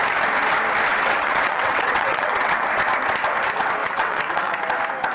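Crowd applauding: steady, dense clapping that eases off slightly near the end.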